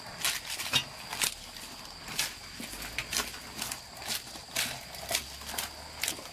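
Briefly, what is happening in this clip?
Water buffalo tearing at and chewing fresh banana leaves.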